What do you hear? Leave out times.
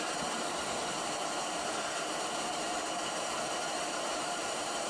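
Steady, even hiss from a propane tank-top heater burning, with no other sound standing out.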